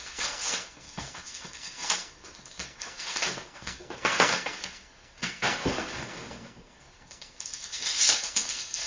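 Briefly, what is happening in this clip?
Hockey card packs and their box being handled and opened by hand.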